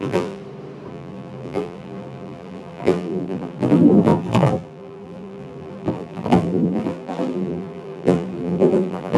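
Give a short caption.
Skateboard on wooden plywood ramps: wheels rolling and a series of sharp clacks and thuds as the board strikes the deck and coping, irregularly spaced, over a steady low hum.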